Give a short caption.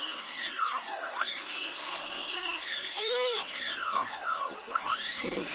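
Electric motor of a hand-held foam RC jet model whining as the throttle is run up and down again and again, its pitch swooping up and falling back.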